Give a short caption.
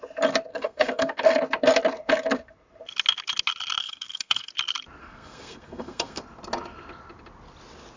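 Ratchet wrench clicking in quick runs as bolts are tightened, with metal tool clinks between runs.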